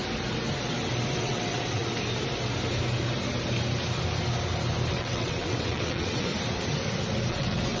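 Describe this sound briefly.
Steady rushing of water flowing through a running water-purification system, with its pumps running.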